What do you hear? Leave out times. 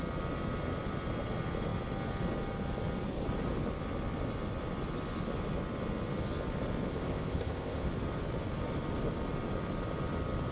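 Yamaha R15 V3's 155 cc single-cylinder engine running at high revs in sixth gear near its top speed, a steady drone, under heavy wind rush on the onboard microphone.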